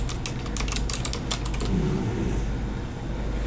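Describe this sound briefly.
Typing on a computer keyboard.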